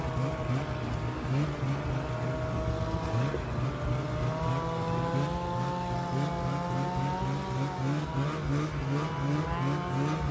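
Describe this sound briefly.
Snowmobile engine running under throttle while riding through snow, its pitch rising and falling with the throttle.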